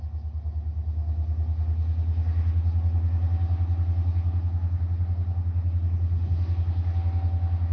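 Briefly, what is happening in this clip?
Diesel freight locomotive with an EMD 16-645E3C two-stroke V16 working hard up a steep grade, heard before it comes into view.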